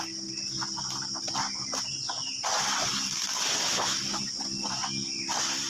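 Palm King Pro egrek pole sickle cutting an oil palm frond: a loud tearing rustle of fronds about two and a half seconds in, lasting over a second, then two sharp knocks near the end.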